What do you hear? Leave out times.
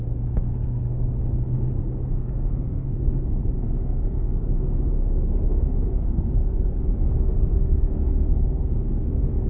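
Steady low driving rumble of a 1979 Lincoln Mark V under way, from inside the cabin: tyre and road noise mixed with the V8 running at cruise.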